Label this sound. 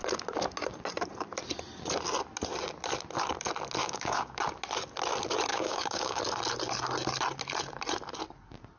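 fork scraping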